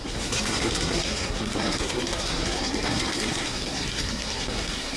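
Mountain bike coasting down a dirt singletrack: tyres running over loose dirt, the bike rattling over bumps and the rear hub's freewheel ratcheting, loudest about half a second in.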